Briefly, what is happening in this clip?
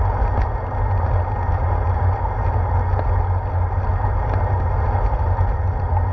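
Bicycle riding on a paved path, heard through a handlebar-mounted GoPro Hero 4: a steady low rumble of wind and road vibration, with a few sharp knocks from bumps.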